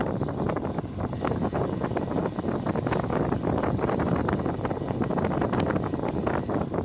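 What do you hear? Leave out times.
Wind rushing over the microphone of a camera moving at cycling speed alongside road cyclists: a loud, steady buffeting noise.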